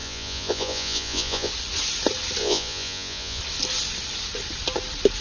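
Chopped onions and tomatoes frying in oil in an aluminium pot, sizzling steadily, while a metal ladle stirs in fresh coriander leaves and clinks against the pot a handful of times.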